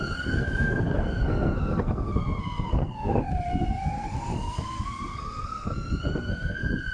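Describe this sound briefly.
Fire engine siren sounding a slow wail.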